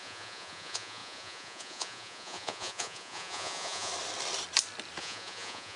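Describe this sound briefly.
Craft knife cutting foam board along a plastic ruler: several sharp clicks and taps.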